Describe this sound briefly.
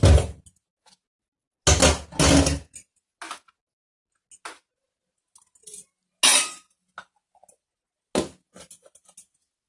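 Kitchen containers and utensils being handled: a steel container and spice jars knocking and clinking against the counter and stove.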